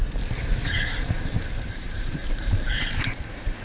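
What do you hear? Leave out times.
Fishing reel being cranked to bring in a hooked fish: the reel gives small mechanical clicks over a low rumble on the microphone, and a few short, higher scratchy sounds come at irregular moments.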